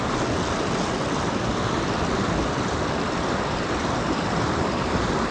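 Steady rush of flowing creek water, an even hiss that does not change.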